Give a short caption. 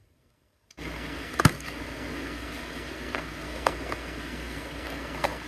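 Paper wrappers and cardboard food boxes being handled: irregular crinkling, tapping and rustling clicks.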